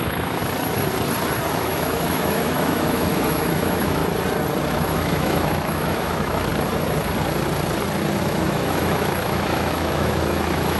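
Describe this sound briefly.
Air ambulance helicopter running: a steady, loud noise of rotors and engine.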